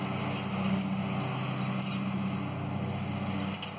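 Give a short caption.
Riding lawn mower's small engine running steadily under load with the deck cutting grass, its hum swelling and fading gently as it moves.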